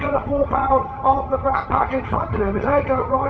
Silverstone Circuit, Towcester, UK - british motorcycle grand prix 2019 ... moto three ... q2 ...
british motorcycle grand prix ... moto three ... qualifying two ... and commentary ... copse corner ... lavalier mics clipped to sandwich box ...